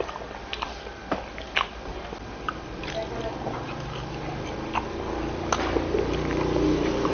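Close-up mouth sounds of a person eating with their hands: chewing and lip smacks with small sharp clicks. From about halfway a low, steady engine drone grows louder and becomes the loudest sound by the end.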